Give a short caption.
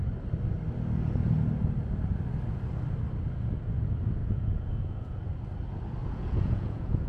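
Motorcycle riding in town traffic: a steady low wind rumble on the microphone mixed with engine sound from the bike and nearby vehicles, swelling in pitch a few times.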